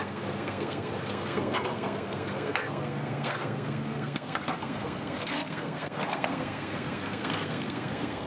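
Commercial kitchen at work: a steady rushing noise of cooking, with scattered clinks and knocks of pans and utensils.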